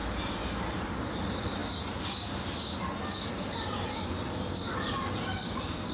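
A small bird chirping over and over, short high chirps about twice a second, over a steady background hiss of outdoor noise.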